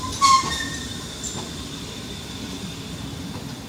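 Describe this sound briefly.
Pesa tram rolling slowly past close by with a steady low rumble.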